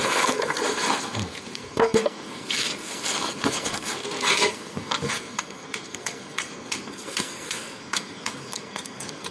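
A knife chopping on a wooden surface as freshly netted fish are cleaned: scattered handling noises at first, then from about halfway a run of sharp, even knocks, about three a second.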